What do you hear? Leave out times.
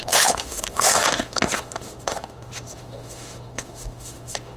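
2017 Topps Allen & Ginter baseball cards being handled and flipped through by hand.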